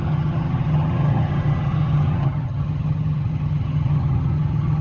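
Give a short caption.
Triumph motorcycle engine running under way with wind on the microphone.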